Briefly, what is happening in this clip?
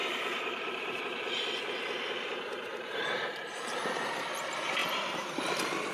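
Radio-controlled scale construction models, a Liebherr tracked excavator and a Pegaso dump truck, working with a steady whine of electric motors and gears.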